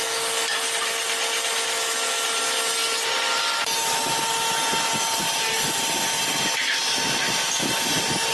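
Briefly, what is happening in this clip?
Combination planer-thicknesser running with a steady whine while a wooden board is fed through the thicknesser and planed.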